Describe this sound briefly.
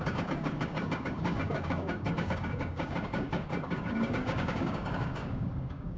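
Cobra's Curse spinning roller coaster car running along its track: a rapid, even clicking over a low rumble.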